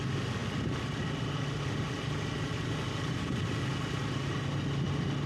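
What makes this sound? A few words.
motorcycle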